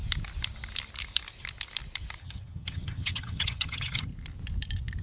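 Aerosol spray paint can hissing in bursts, with a short break a little before halfway and another shortly before the end, mixed with crackling rustles and a low rumble.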